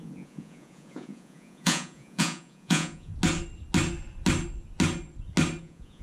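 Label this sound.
hammer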